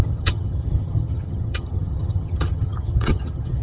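Steady low rumble of outdoor background noise coming in through an open car window, with a few sharp clicks and taps scattered through it.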